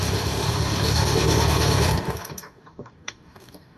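Electric starter cranking a 1975 Mercury 850 outboard, an 85 hp inline-four two-stroke, over with a steady rhythm for a compression test on cylinder one, which reads 177 psi. It stops a little over two seconds in, followed by a few light clicks.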